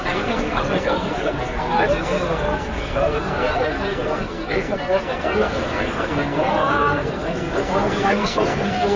Brüsseler Platz, Köln, Deutschland - midnight ambience
World Listening Day: midnight ambience at Brüsseler Platz, Cologne. Many people are hanging out here in warm summer nights, which provokes quite some conflicts with neighbours.
(live broadcast on radio aporee, captured with an ifon, tascam ixj2, primo em172)
Cologne, Germany, 18 July 2014, ~00:00